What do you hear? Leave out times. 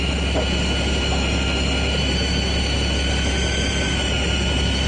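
Shimano Beast Master 2000 electric reel winding in a hooked fish.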